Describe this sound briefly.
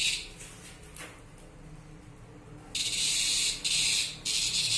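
A green cicada, held and squeezed between the fingers, gives loud buzzing bursts.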